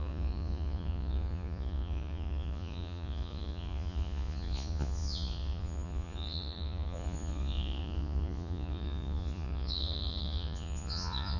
Gabriel Faurélaan, Vorst, Belgium - Green parakeets, blackcaps, springtime birds in Parc Duden
Région de Bruxelles-Capitale - Brussels Hoofdstedelijk Gewest, België / Belgique / Belgien